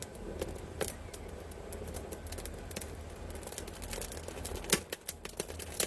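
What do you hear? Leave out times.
Damp scrap-lumber kindling crackling as it catches in a wood fire, with many irregular sharp pops and snaps.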